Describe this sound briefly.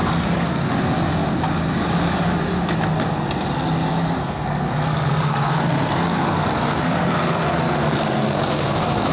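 A pack of dirt-track stock cars racing, their engines running hard and loud without a break, swelling several times as the field passes.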